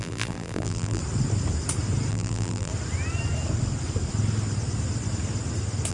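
Outdoor ambience: a steady low rumble with a high, even insect buzz. A few sharp clicks and a short chirp about two and a half seconds in break over it.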